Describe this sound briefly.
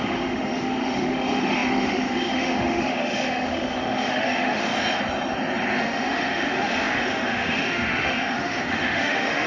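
Airliner engines running loud and steady for the whole stretch, a dense rushing noise.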